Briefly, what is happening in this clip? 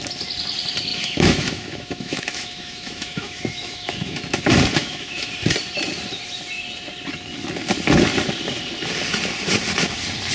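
Camouflage fabric ground blind being collapsed and packed up.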